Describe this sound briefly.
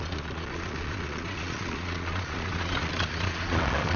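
Farm tractor's diesel engine running while its hydraulic timber crane and grapple handle a log.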